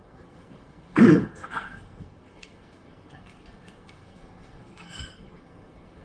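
A man coughs once, loudly, to clear his throat about one and a half seconds in, with a smaller cough just after, while eating a bowl of noodle soup. Faint small clinks of chopsticks and a spoon in a ceramic bowl.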